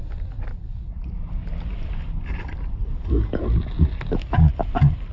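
A man's voice in short, low bursts, several in quick succession in the second half, over a steady low rumble of wind on the microphone.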